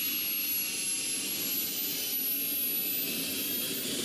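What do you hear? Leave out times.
Kerosene model jet turbine of a large-scale RC Hawker Hunter running at taxi power, a steady rush under a high-pitched whine. The whine rises and falls several times as the throttle is opened and eased back.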